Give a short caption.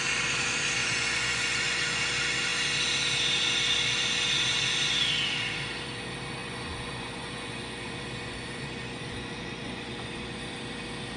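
Steady rushing hiss of air in a hyperbaric oxygen chamber, with a faint steady hum underneath.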